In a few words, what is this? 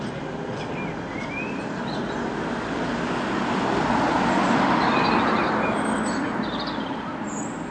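traffic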